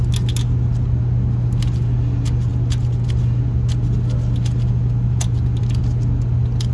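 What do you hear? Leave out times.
Scattered, irregular metallic clicks and clinks of hand tools and parts on the rocker arms of a 5.3L V8's valvetrain, over a steady low hum.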